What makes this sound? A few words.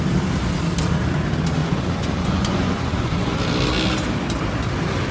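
street noise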